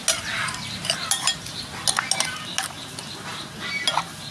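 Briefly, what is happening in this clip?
Metal spoon clinking against a ceramic bowl while stirring a liquid tamarind sauce: a dozen or so sharp, irregularly spaced clinks.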